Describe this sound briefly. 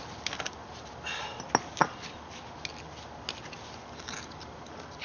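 Concrete brick pavers clicking, knocking and scraping against each other as a sunken paver is pried and worked loose by hand.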